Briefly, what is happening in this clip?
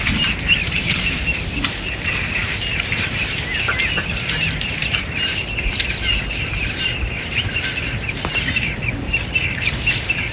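Small birds chirping over and over in a high, steady chorus, with scattered sharp snaps and cracks throughout.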